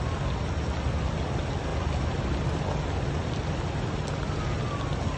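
Steady rushing noise of rain and floodwater, with a heavy low rumble underneath.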